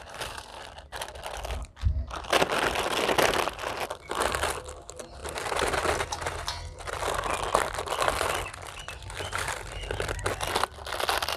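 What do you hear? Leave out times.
Foil-lined potato-chip packets crinkling and rustling in irregular bursts as they are torn open and shaken out over a steel plate.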